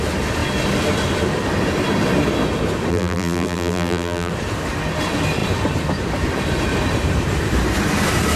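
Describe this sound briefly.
Freight train of tank cars and covered hoppers rolling past close by: a steady rumble and clatter of steel wheels on the rails.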